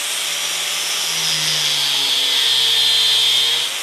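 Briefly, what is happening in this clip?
Angle grinder with a slitting disc cutting into the Barronium composite-armoured bar of a Litelok X1 Moto D-lock.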